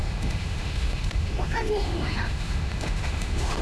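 People's voices talking in short phrases about two seconds in and again near the end, over a steady low rumble, with one sharp click just over a second in.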